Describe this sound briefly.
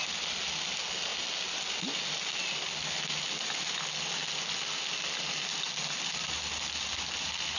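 Pork medallions frying in a small pan over a little wood fire.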